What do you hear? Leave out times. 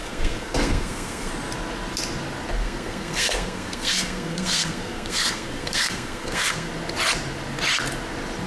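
Shrink-wrapped cardboard trading-card boxes sliding against one another as they are pulled from the bottom of a stack and set back on top: the boxes are being shuffled.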